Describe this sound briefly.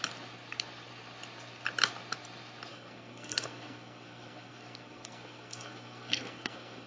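Someone chewing Smartfood Marshmallow Hot Cocoa popcorn.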